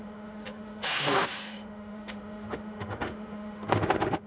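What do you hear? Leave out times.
MIG welder tack-welding a sheet-metal patch into place.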